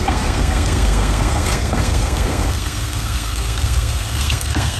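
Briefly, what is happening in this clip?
Egg noodles stir-frying in a frying pan: a steady sizzle with the scraping and stirring of the noodles being turned, and a few sharp clicks.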